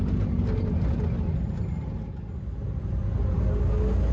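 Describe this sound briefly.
Engine of a bajaj auto-rickshaw running loudly on a ride through city traffic.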